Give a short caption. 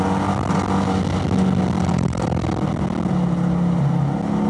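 Race car engine heard from inside the car at racing speed, running at high revs.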